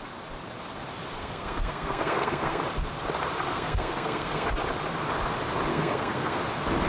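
Heavy rain driven by rear-flank downdraft winds of a tornadic supercell: a loud, steady rush that swells twice, with low rumbling thumps underneath.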